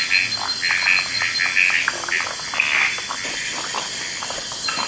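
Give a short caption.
Frogs calling.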